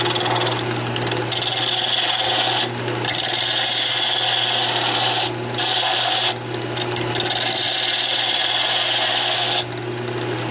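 Wood lathe running with a steady hum while a turning tool cuts into the spinning walnut spindle in four scraping stretches with short pauses between, sizing the candlestick's narrow centre against calipers. The sound cuts off abruptly at the very end.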